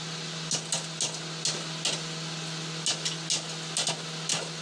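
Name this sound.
clicking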